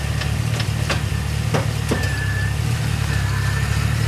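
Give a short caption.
The 6.2-litre LS3 V8 of a 2012 Camaro SS idles steadily through a Borla S-Type cat-back exhaust.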